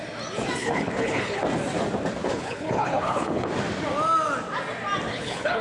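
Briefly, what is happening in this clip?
Small crowd of spectators shouting and calling out, voices overlapping, broken by repeated sharp smacks and thuds of wrestlers striking each other and hitting the ring.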